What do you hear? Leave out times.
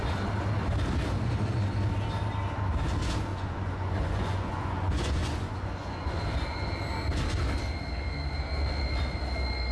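Tram running on its track: a steady low rumble with irregular sharp clicks of wheels over rail joints.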